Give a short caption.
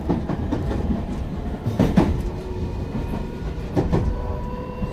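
Running sound of a JR West 223 series 0-subseries electric train with Toshiba GTO-thyristor VVVF inverter traction.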